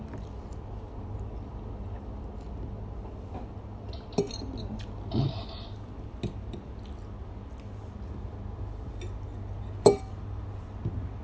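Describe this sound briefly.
Metal fork and spoon clinking and scraping against a plate now and then while eating noodles, about ten sharp clinks over a steady low hum.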